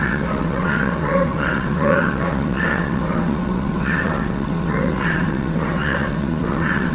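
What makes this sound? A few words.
animal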